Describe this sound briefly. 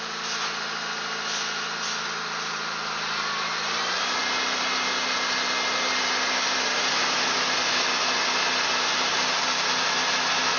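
Diesel engines of a tractor and a lorry running under load as the tractor tows the lorry up a snowy slope.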